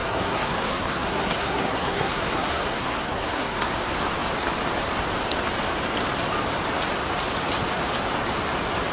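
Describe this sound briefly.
Steady rain falling, an even hiss with scattered drops ticking.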